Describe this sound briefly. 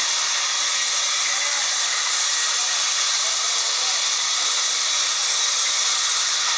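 Large vertical band saw of a log sawmill cutting lengthwise through a log as it is fed through the blade: a loud, steady, high-pitched hissing whine without pauses.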